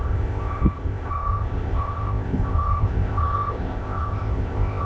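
A vehicle's reversing alarm beeping regularly at one steady pitch, about one and a half beeps a second, over a low steady rumble.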